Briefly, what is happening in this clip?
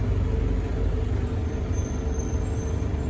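Bombardier Innovia APM 100 people mover running on its rubber tyres along the concrete guideway, heard from inside the car: a steady low rumble with a constant hum over it.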